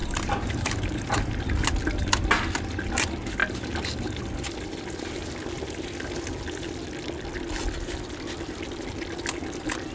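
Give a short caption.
Chicken curry with tomatoes sizzling and bubbling in an earthen clay handi over a fire, with frequent sharp crackles over a steady hiss.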